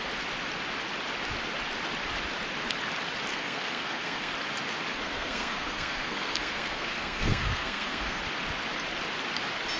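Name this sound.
creek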